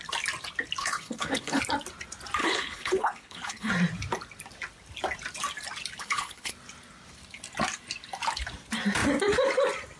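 Wooden crib creaking and knocking as a toddler climbs over its rail, with rustling and short small vocal sounds. Near the end comes the loudest knock as she drops into the crib, followed by a brief vocal sound.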